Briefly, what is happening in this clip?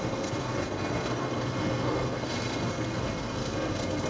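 Small single-engine propeller airplane's engine and propeller droning steadily in the cockpit on landing approach.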